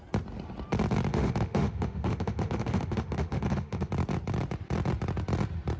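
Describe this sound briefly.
Aerial fireworks going off: one sharp bang.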